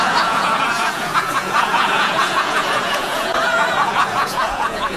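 Comedy club audience laughing, many people at once, breaking out suddenly and slowly dying down over about six seconds.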